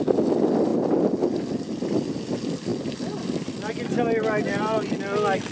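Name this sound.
raking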